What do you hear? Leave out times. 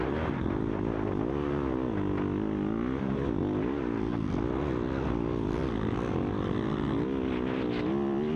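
A Yamaha YZ motocross bike's engine, heard close from on board, revving up and down over and over as it is ridden hard around a dirt track, loud throughout.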